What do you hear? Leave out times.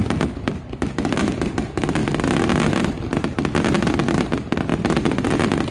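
Aerial fireworks display in a rapid barrage.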